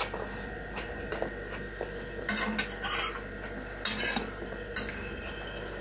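A metal fork clinking and scraping against a frying pan as fried potatoes are picked up, a few faint strokes with the sharpest clink about four seconds in.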